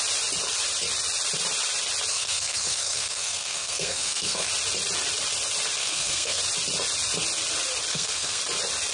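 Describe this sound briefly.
Chopped onions sizzling in hot oil in a metal karahi, stirred with a metal spatula that clinks against the pan now and then.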